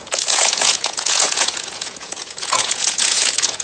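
Paper and tissue paper crinkling and rustling as a pack of cardstock is lifted out of a tissue-lined box, in irregular crackles with a few sharper rustles in the first half.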